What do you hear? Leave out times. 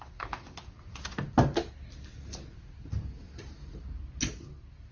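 Irregular light clicks and taps from hands handling heat tape and sublimation paper: tape pulled from a dispenser, torn off and pressed down onto the paper over a mouse pad.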